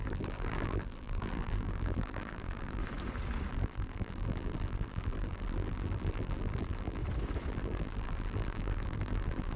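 Wind rumbling on the microphone of a mountain-bike rider's camera during a trail descent, mixed with the tyres rolling over dirt and small clicks and rattles from the bike.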